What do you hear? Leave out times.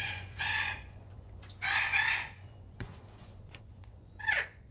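Spix's macaws calling.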